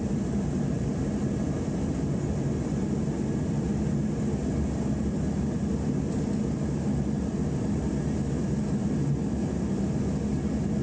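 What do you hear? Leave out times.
Steady in-flight airliner cabin noise.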